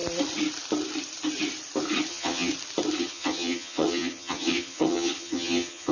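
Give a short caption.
Chopped garlic chives sizzling in hot oil in a wok.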